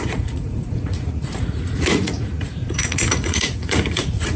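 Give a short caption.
Irregular light clicks and taps of small hard parts being handled as a new motorcycle clutch lever and its greased brass bushing are fitted.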